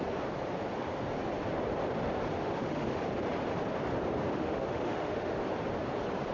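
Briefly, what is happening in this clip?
Ocean surf.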